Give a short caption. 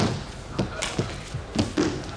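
A badminton rally.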